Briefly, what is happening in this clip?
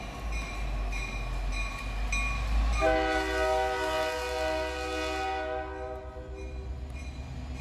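Diesel freight locomotive passing close with its engine running, sounding its multi-note air horn.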